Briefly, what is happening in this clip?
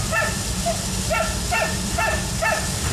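A dog barking on and off in quick runs of several barks.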